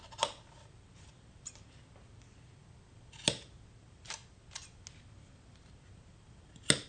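Scissors snipping the fringe short: three sharp snips a few seconds apart, with a few fainter clicks of the blades between them.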